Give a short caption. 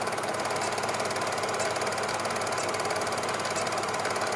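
Cine film projector running: a steady, fast mechanical clatter that does not change when the picture cuts.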